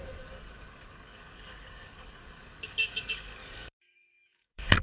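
Motorcycle riding through slow city traffic, a low steady engine and road noise, with a brief car-horn toot about three seconds in. The sound then drops out completely for about a second, and a sudden loud thump comes near the end.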